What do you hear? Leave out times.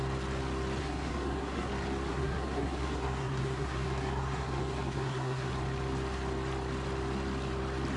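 1999 Mercury 25 hp two-stroke outboard running steadily at low speed.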